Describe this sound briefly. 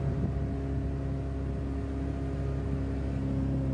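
Motorboat engine running steadily while the boat is under way, a constant hum made of several steady tones that holds the same pitch throughout.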